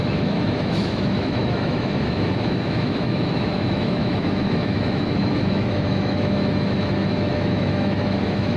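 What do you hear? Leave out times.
Cold pad batching dyeing range running steadily: a continuous machine hum with a constant high whine over it and a few faint clicks now and then.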